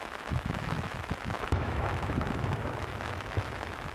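Daytime aerial fireworks going off: a dense, irregular run of booms and crackling from bursting shells, with one sharp crack about a second and three-quarters in.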